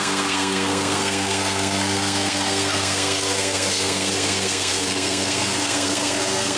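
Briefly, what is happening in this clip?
Honda HR194 push mower's single-cylinder engine running at a steady speed while the mower cuts grass.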